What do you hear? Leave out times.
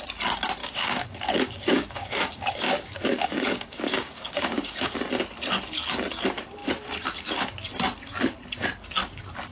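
Clear ice cubes clinking and rattling against each other as fingers pick through a bowl of ice, a dense run of small clicks and knocks.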